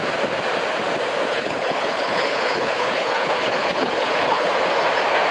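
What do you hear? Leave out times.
Ocean surf breaking on a beach, a steady rushing noise mixed with strong wind.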